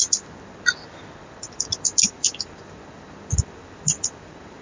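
Computer keyboard keys tapped in short, irregular clusters of quiet clicks as a line of text is typed.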